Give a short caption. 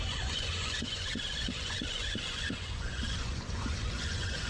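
Spinning reel being cranked to bring in line with a small fish on, whirring.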